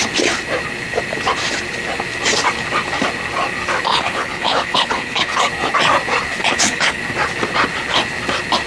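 Pit bull dog panting, with scattered short clicks and scuffs at irregular moments.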